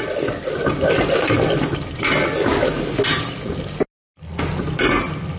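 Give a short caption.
A metal spatula stirs and scrapes through a thick, frying liver-and-onion masala in an aluminium pot.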